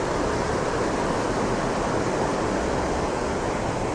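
Creek water rushing steadily over a rocky riffle, a constant even rush.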